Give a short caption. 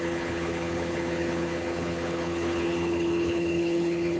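Speedboat engine running steadily at speed, a constant engine tone over the rush of the ride, growing slightly louder.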